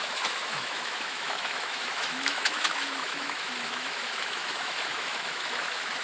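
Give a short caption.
Shallow rocky stream running steadily, with water splashing and dripping off a sluice carpet as it is rinsed out into a metal gold pan.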